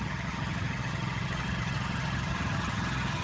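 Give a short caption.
Small internal-combustion engine of a miniature diesel-outline locomotive running steadily and growing louder as it draws near.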